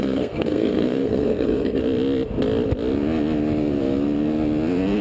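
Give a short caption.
Honda CR500 single-cylinder two-stroke dirt bike engine running under changing throttle, its pitch rising and falling as the rider works the throttle on the trail, with a rough wind and bump rumble on the helmet-mounted microphone.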